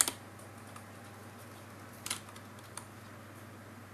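A few separate computer keyboard keystrokes, spaced out, over a steady low hum.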